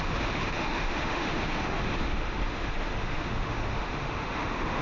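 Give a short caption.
Wind buffeting the microphone of a low, exterior-mounted camera on a Saab 9-3 2.0t BioPower driving at speed on a race track, with road and tyre noise underneath. The noise is steady and heavy in the low rumble.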